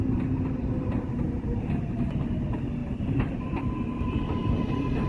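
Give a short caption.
R188 subway train pulling into an elevated station.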